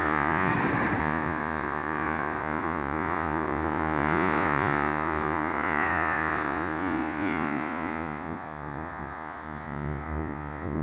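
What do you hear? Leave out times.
Freight trains passing: a train of container wagons rumbles and clatters past over the rails and fades away.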